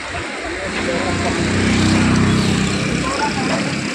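A motor vehicle's engine passing close by, its hum swelling about a second in and fading a little after three seconds, over steady street noise.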